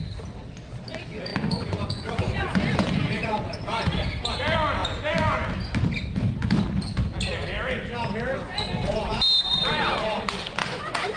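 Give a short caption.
A basketball being dribbled and bouncing on a hardwood gym floor, with repeated short thuds, over a steady background of spectators' voices.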